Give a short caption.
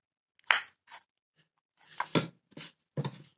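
Hand rubbing and crushing spices and garlic into a root in a plate, with scraping against the plate. It comes as irregular bursts of crunching and scraping.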